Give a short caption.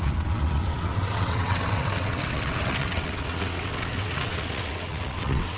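Pickup truck engine pulling away while it tows a Volkswagen Beetle on a chain; the Beetle's seized wheel drags on the road with a rushing scrape as it passes. The whole sound fades as they move off.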